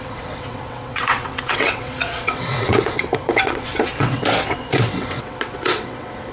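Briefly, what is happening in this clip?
Irregular clicks, taps and knocks of a Fluke 12 multimeter being put back together by hand, its circuit board and plastic case parts handled and fitted together.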